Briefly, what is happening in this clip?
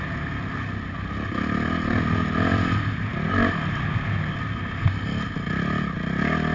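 Motocross dirt bike engine revving up and down, its pitch rising and falling again and again as the rider opens and closes the throttle around the track, heard from the rider's helmet camera.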